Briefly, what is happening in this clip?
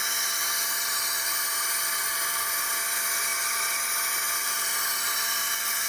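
Air-powered pilot ladder winch running steadily: the pneumatic motor gives a loud, high whine and hiss with several steady tones.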